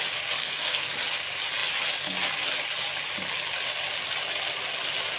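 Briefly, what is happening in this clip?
Sauce and vegetables sizzling steadily in a hot non-stick wok while a spatula stirs them, with faint scraping and tapping of the spatula against the pan.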